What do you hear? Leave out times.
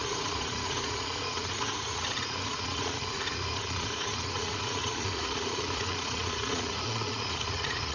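Greenworks 24V brushless 1/2-inch drill driver boring a 1 1/8-inch spade bit into a wooden block, on its faster speed setting.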